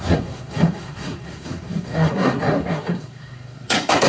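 Knife sawing back and forth through a seeded protein loaf on a wooden cutting board: several rasping strokes through the crust of oats, flax and sesame. Near the end, a short sharp clatter as the knife is put down.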